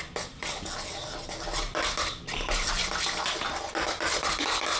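A spoon stirring homemade slime (glue mixed with glitter and beads) in a bowl. It clinks and scrapes against the bowl in quick repeated strokes, busiest near the end.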